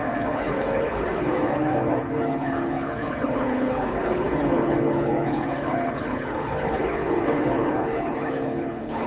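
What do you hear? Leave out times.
York Minster's heavy ring of twelve church bells, cast in 1925 with a 59 cwt tenor, being rung full-circle in change ringing. The sound is a continuous stream of overlapping bell strikes with a boomy tone, heard from the ringing chamber below the bells.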